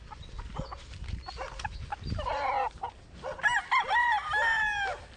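Gamefowl roosters crowing: a shorter crow about two and a half seconds in, then a louder crow from about three and a half seconds in that ends in a long held note.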